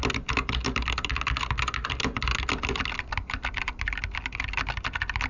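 Fast continuous typing on mechanical keyboards: first a GK61 with unlubed Gateron Optical Silver switches and ABS keycaps, then, from about halfway, a custom keyboard with self-lubricating NovelKeys Cream switches, foam under the switches and PBT keycaps, whose keystrokes come a little quieter and have a more refined sound.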